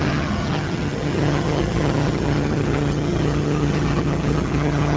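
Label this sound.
motorcycle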